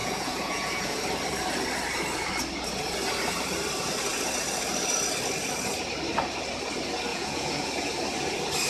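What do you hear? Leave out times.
Portable band sawmill running steadily, its blade sawing an acacia log into boards.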